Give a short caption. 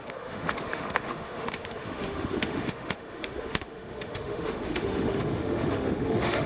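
Skateboard wheels rolling over asphalt, a continuous rumble with scattered clicks and knocks as the wheels cross cracks and rough patches.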